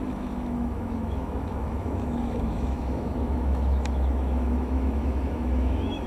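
AgustaWestland AW109SP Grand New twin-engine helicopter flying past at a distance, heard as a steady low drone. A bird chirps faintly near the end.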